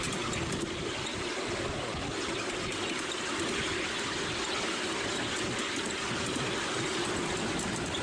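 Miniature railway train running along its track, heard from a riding car: a steady rumble of small steel wheels on the rails, behind a battery-electric locomotive with no engine note.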